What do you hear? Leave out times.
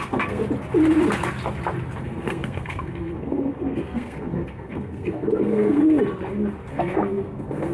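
Domestic pigeons cooing over and over, low and continuous. A few short bursts of wing-flapping and splashing come from birds bathing in a water basin.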